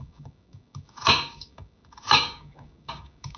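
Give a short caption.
Chef's knife chopping cherry tomatoes and cucumber on a wooden cutting board.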